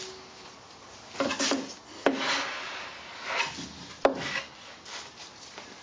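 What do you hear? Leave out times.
A spreader scraping and smearing epoxy fairing compound across a wooden boat bow: about a dozen irregular swipes and scrapes, some ending in a sharp tap.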